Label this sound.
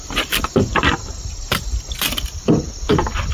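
insects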